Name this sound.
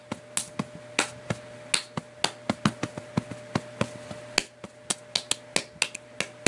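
clicks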